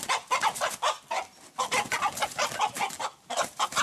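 A domestic hen giving rapid, short squawks and clucks of alarm as it is caught and struggles.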